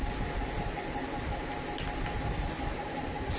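Steady low rumble of room background noise with a faint constant hum, of the kind a fan or air conditioner makes, and a light click about two seconds in.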